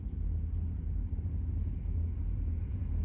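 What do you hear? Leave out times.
Car driving slowly, heard from inside: a loud, steady low rumble of engine and road noise.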